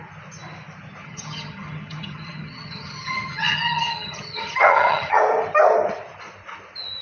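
Dog barking and yipping in short bursts, loudest about four and a half to five and a half seconds in.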